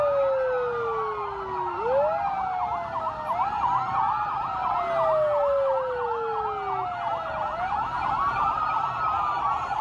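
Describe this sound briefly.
Several vehicle sirens sounding at once, overlapping.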